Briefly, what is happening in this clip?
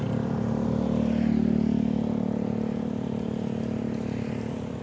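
Motor traffic on the road, cars and motorcycles, with engines that swell as they pass and fade away.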